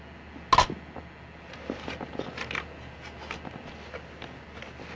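A Lego spring-loaded missile launcher fires once with a sharp plastic snap about a second in. A string of lighter plastic clicks and rattles follows as the brick model is handled.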